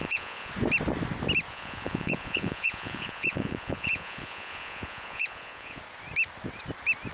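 Eurasian oystercatcher calling: short, high piping notes repeated irregularly, often in quick pairs, over low rumbling background noise.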